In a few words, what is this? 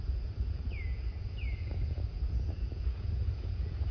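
bird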